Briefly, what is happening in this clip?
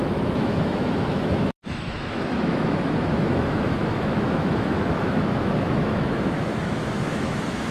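Steady rushing of a hill stream, an even wash of water noise.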